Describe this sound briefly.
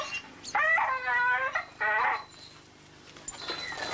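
A dog whining and yelping over and over.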